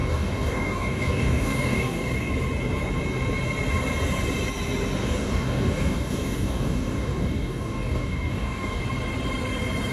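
LNER Azuma passenger train rolling slowly past at close range: a steady rumble of wheels on the rails with a thin, steady whine above it.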